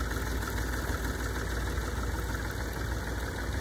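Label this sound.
tractor engine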